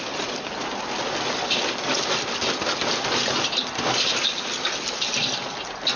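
Lump charcoal poured from a paper bag into a steel kettle grill, the chunks clattering onto the old coals in a dense, steady rattle.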